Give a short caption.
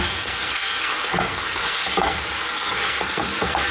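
Food frying in oil in a pan, sizzling steadily.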